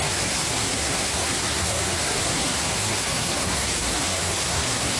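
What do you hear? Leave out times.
A tall waterfall falling into its plunge pool: a loud, steady rush of water.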